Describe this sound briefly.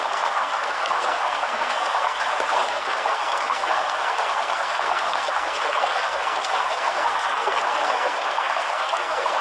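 Spring-fed stream running and splashing over rocks: a steady, even rush of flowing water.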